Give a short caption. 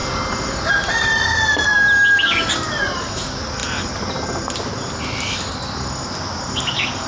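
Forest birdsong ambience: scattered short bird chirps over a steady high insect drone.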